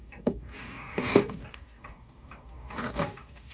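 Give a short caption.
Open Seiko 6139 automatic chronograph movement ticking fast and evenly, its balance still running. Now and then come sharper clicks and taps as metal tools touch the movement and holder.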